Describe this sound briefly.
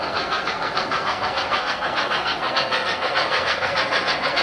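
Model steam train pulling a long string of refrigerator cars running past on the layout's track.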